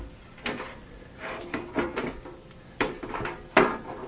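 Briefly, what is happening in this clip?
Sheet-metal side panel of a Miele dishwasher knocking and rattling against the machine's frame while it is lifted and worked back into place, with irregular clanks.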